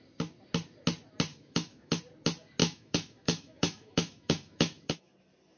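A small nail being driven into a thin wooden slat with a pair of pliers used as a hammer: about fifteen quick, even taps at roughly three a second, then the tapping stops.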